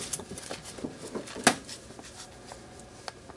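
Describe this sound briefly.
Close handling noise from fingers working a foam-tape-wrapped micro motor and a carbon fibre frame: irregular small clicks and scratchy rustling.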